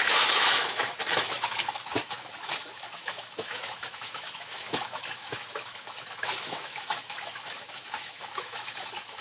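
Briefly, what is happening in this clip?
Small, shallow stream trickling steadily over rocks.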